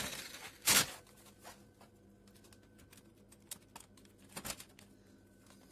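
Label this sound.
jigsaw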